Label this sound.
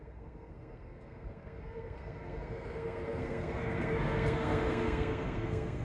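train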